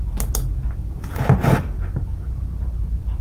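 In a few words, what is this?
computer mouse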